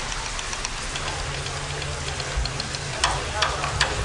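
Steady hiss like rain or running water, with a quick run of sharp clicks starting about three seconds in.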